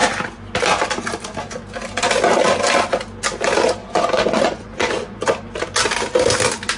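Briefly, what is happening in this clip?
Plastic freezer drawers and plastic food-storage containers knocking and clattering as they are handled, slid and set in place, in irregular clusters of sharp knocks with short quiet gaps.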